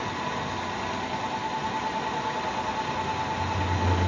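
Milling machine spindle running with a Woodruff key cutter cutting a keyway into a one-inch cold-rolled steel shaft, fed in slowly and dry. A steady whine with a low hum that comes up about three and a half seconds in.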